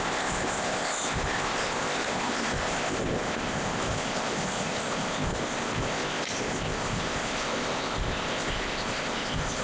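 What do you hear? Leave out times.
Steady rush of a river's flowing water.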